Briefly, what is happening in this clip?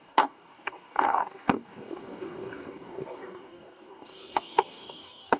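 Scuba diver breathing through a regulator, heard underwater.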